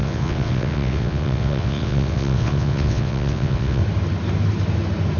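Steady low mechanical hum that holds an even level throughout.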